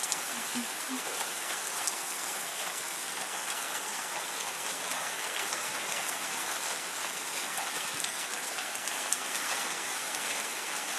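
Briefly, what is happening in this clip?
Steady rain falling on the leaves of the surrounding woods, an even hiss with scattered sharper drips.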